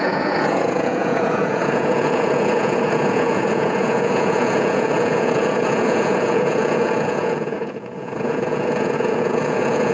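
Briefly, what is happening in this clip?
1954 Primus 862 pressurised brass blowlamp burning with a steady flame noise.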